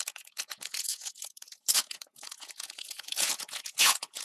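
Foil wrapper of a basketball trading-card pack being torn open by hand: irregular crinkling and tearing, with louder crackles about two seconds in and again near the end.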